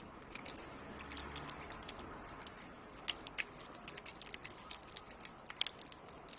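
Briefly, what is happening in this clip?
Pinscher puppy eating a peeled banana held out by hand: faint, irregular mouth clicks and smacks of chewing.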